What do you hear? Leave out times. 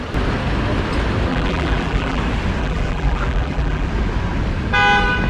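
Steady street traffic noise.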